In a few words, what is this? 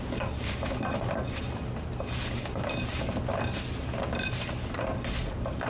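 food in dish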